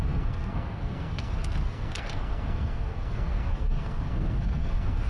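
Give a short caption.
Wind buffeting the microphone on an open seawall makes a loud, steady low rumble. A few light clicks come from fishing gear being handled.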